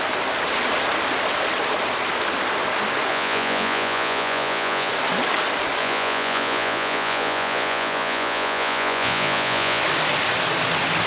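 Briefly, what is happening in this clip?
River water rushing over shallow riffles, a steady rushing hiss.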